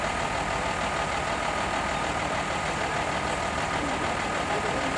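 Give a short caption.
Unimog truck engine running steadily at low revs as the truck crawls up a muddy off-road trial track.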